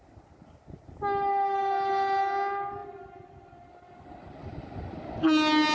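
Indian Railways electric locomotive's horn sounding two long blasts as the train approaches. The first starts about a second in and lasts nearly two seconds. The second comes near the end, lower in pitch and sliding down, over the rising rumble of the oncoming train.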